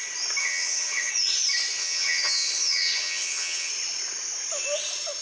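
Recorded nature ambience of insects and birds: a steady high insect trill with short chirps repeating about twice a second and a few falling calls over it. A quick series of lower calls starts near the end.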